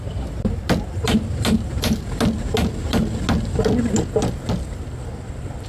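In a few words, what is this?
knocking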